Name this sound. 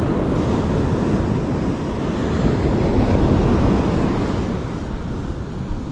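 surf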